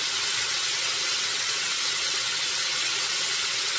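Elk meat sizzling steadily in a pan on high heat, left flat and unstirred to brown now that most of its liquid has cooked off.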